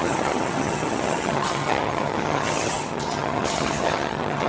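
Steady din of a car assembly plant floor, machinery running, with several short hisses about two to four seconds in.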